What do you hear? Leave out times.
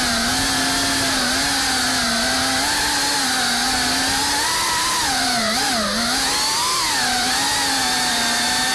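Quadcopter drone's electric motors and propellers whining loudly and continuously.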